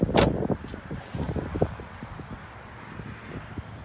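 A 2015 Ford Escape's front door shut once, a single sharp loud impact about half a second in. After it, handling rustle and wind on the microphone.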